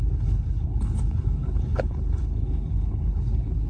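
Steady low rumble of a passenger train running, heard inside a sleeper coach, with a single sharp click about two seconds in.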